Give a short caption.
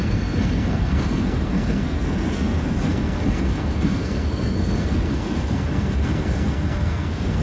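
Freight cars of a manifest train rolling past close by: a steady rumble of steel wheels on rail.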